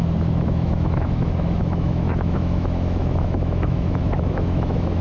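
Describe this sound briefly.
Honda scooter engine running steadily while riding along at cruising speed.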